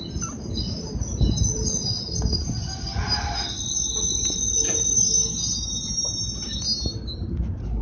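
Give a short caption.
NJ Transit commuter train cars passing close by, with a steady rumble of wheels on the rails.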